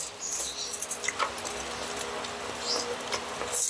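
Small, scattered crackles and clicks of crispy pork belly being picked apart by hand on aluminium foil and chewed, with one louder crunchy rustle near the end.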